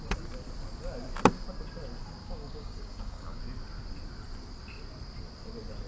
Albert St, Kingston, ON, Canada - Squirrels On My Roof
I saw a squirrel on the roof of my house so I went out to capture some of the ambience that the squirrel may hear while sitting there. I climbed out of my window onto the roof and recorded some audio.
Eastern Ontario, Ontario, Canada, 18 September 2021